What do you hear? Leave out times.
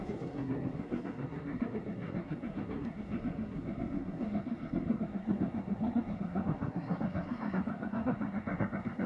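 Steam locomotive working hard as it hauls a passenger train, its exhaust beats and the train's running noise growing louder as it comes closer.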